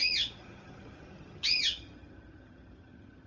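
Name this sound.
parrot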